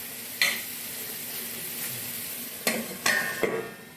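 Cauliflower curry simmering and sizzling in an aluminium kadhai, with a few sharp clinks of metal against the pan. Near the end a steel plate is set on as a lid, clanking and ringing briefly.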